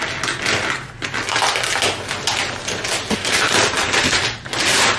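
Plastic shipping mailer crinkling and rustling as it is torn open and a cardboard box is pulled out of it, with a rapid, irregular crackle.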